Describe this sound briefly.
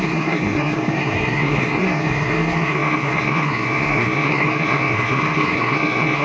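River water-pumping machine running steadily, a loud, even mechanical drone.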